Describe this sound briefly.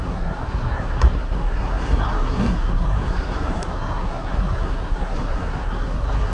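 Steady street traffic noise of cars moving through a city intersection, with a constant low rumble.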